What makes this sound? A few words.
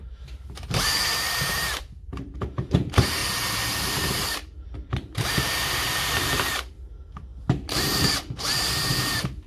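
cordless drill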